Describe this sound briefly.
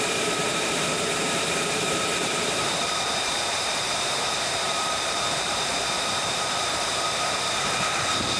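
Jet engine noise on an aircraft carrier flight deck: a steady rush with a high whine, changing abruptly in level and pitch a few times.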